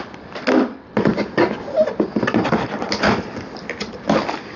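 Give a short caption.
Hands rummaging in a cardboard box of camcorder accessories.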